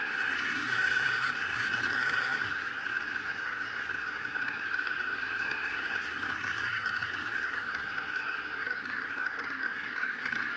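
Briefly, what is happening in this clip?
Motorcycle engine running on a winding mountain descent, its revs rising and falling several times through the bends, under steady wind and road noise on the bike-mounted camera.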